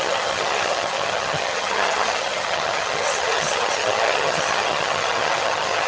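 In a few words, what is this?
ocean surf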